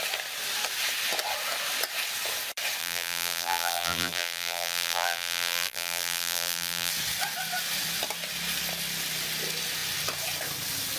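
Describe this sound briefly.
Crispy pork and greens stir-frying in a wok: a steady sizzle, with the metal spatula scraping and tossing against the pan.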